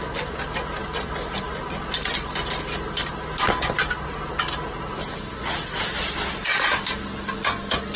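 Tin snips clicking as they cut galvanized steel flashing, and the thin sheet clattering as it is handled. About six and a half seconds in comes a short rasping burst, and near the end a run of quick, even taps begins.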